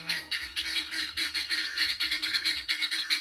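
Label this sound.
poultry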